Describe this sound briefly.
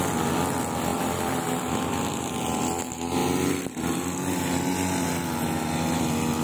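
Backpack brush cutter's small engine running steadily.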